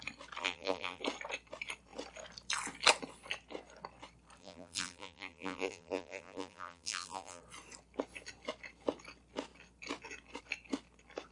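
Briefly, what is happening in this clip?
Close-miked chewing of a toasted bread sandwich with egg and shredded cabbage filling: a steady run of small crunches and mouth clicks.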